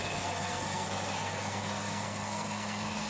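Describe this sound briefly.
Small Köf II diesel shunting locomotive running under power as it moves off.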